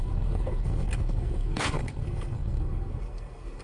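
A car driving, with a steady low road and engine rumble that falls away a little after three seconds. About two seconds in there is one sharp, short knock.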